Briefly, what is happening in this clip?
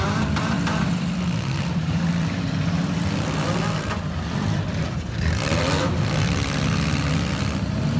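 Several front-wheel-drive demolition derby cars' engines revving at once, their pitches rising and falling over each other. A few sharp crashes of cars hitting cut through.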